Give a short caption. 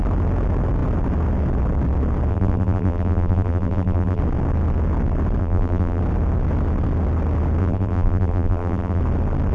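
Single-engine light aircraft's engine and propeller running in flight, heard from inside the cockpit: a loud, steady drone with a strong deep hum underneath.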